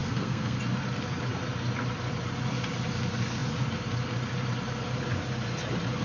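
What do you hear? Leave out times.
Boat engine running steadily under way.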